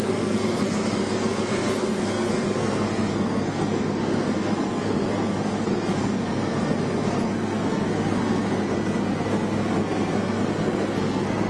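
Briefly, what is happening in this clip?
Steady drone of a Cessna Silver Eagle's turboprop engine and propeller in flight, heard inside the cabin: a constant low hum under an even rushing noise, with no change in power.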